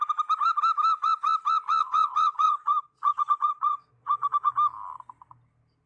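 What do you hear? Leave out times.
Zebra dove (perkutut) singing.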